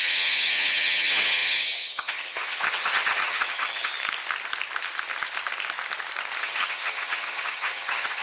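A steady hiss, then about two seconds in, applause from an audience that goes on, a dense patter of many hands clapping.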